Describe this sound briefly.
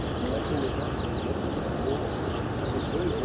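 Outdoor ambience.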